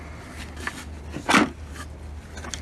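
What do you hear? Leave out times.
Chickens clucking.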